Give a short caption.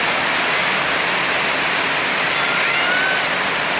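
Heavy rain falling steadily, a constant hiss.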